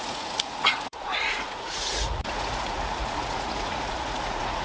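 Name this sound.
monkey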